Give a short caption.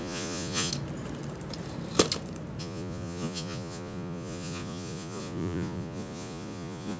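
Snap-off utility knife cutting through plastic wrap and packing tape on a cardboard box: irregular short scratchy slices and sharp clicks.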